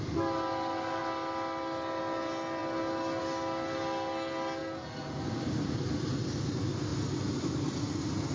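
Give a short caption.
Air horn of the lead diesel locomotive, a GE AC4400CW, sounding five chord blasts as the train approaches a grade crossing.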